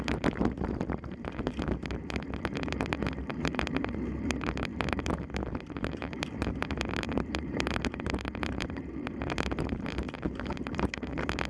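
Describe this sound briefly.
Steady rumbling wind noise on the microphone, with continual rattling clicks throughout.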